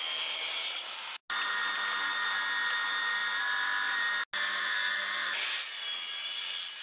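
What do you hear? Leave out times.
Benchtop table saw ripping pine boards into strips: a dense, high-pitched cutting noise with the motor's steady whine, breaking off abruptly several times.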